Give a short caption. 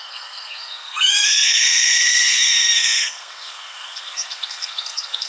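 Bird calls played by a garden sound installation that turns plant-sensor readings of wind and light into bird sounds.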